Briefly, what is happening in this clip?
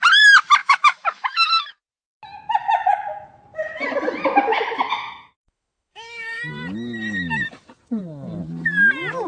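Spotted hyenas calling in a series of varied cries.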